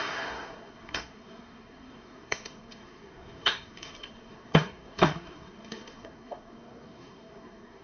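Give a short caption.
Electric blender's motor spinning down after grinding almonds.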